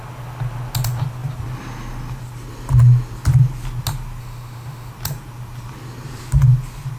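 Scattered clicks of a computer mouse and keyboard, about half a dozen, three of them with a dull knock, over a steady low electrical hum.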